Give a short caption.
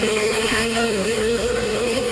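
Racing kart engine recorded on board. It runs at low revs.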